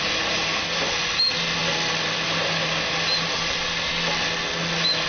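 Electric winch running steadily under load, slowly pulling an antique cement mixer up a flatbed trailer deck. A short high squeak recurs about every two seconds.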